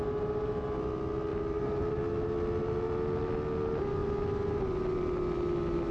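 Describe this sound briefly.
Superbike engine at high revs under hard riding, its pitch climbing slowly and dropping suddenly at each gear change, about a dozen times.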